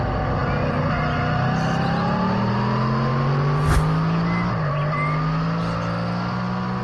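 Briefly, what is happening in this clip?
Yamaha MT-10's crossplane inline-four running through an SC-Project SC1 exhaust while riding. Its note sags.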